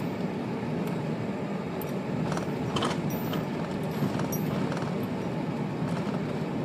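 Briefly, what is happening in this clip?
Steady engine and tyre noise inside a vehicle's cab as it drives slowly over a dirt road.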